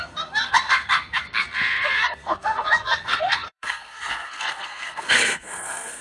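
A group of young people laughing and snickering in quick, choppy bursts. The sound cuts off suddenly a little under three and a half seconds in and is followed by a run of higher, wavering sounds.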